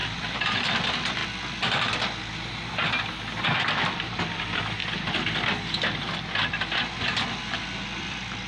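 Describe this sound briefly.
Volvo EW145B wheeled excavator's diesel engine running under load while the bucket digs into stony soil.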